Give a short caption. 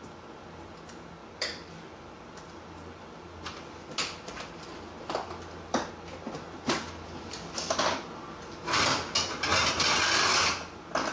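Kitchen clatter of bowls and utensils being handled and set down on a counter.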